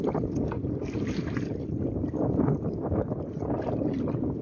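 Wind rushing over the microphone and water slapping against the hull of a small outrigger boat, with a few faint clicks.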